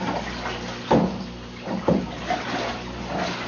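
Salt water sloshing in a plastic barrel as a long wooden pole stirs it, mixing salt and alum into a rehydrating solution for dried furs. Irregular swishing strokes, with a louder stroke about a second in and another about a second later.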